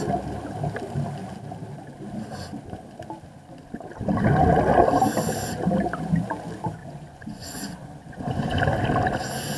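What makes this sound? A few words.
scuba bubbles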